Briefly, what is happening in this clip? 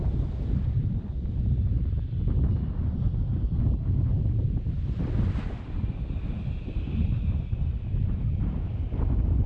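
Wind buffeting an action camera's microphone in a steady low rumble, with small waves washing on a sand beach beneath it.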